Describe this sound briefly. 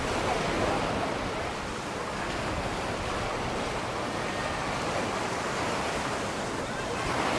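Small ocean waves breaking and washing up onto a sandy beach.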